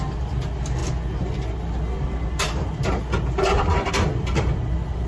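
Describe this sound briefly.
A comb drawn through a cat's fur in short, scratchy strokes at irregular intervals, about eight of them.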